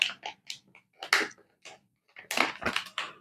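Metallised anti-static plastic bag crinkling in irregular bursts with short pauses, as hands open it and draw a circuit board out.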